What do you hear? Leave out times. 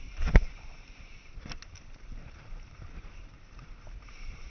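Mountain bike riding over a dirt trail.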